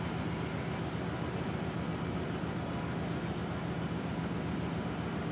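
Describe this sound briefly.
Metal lathe running with a steady, unchanging mechanical hum from its motor and gearing while it turns a shaft.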